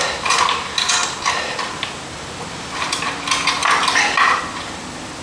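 Metal wrench clinking and clicking against a spark plug on a Rotax 377 two-stroke engine as the plug is unscrewed, in irregular clusters of small metallic clinks.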